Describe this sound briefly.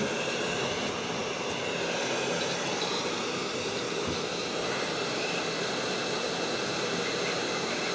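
Hot-air heat gun blowing steadily as it shrinks heat-shrink tubing over soldered wire joints: a steady fan whir with a few steady tones in it.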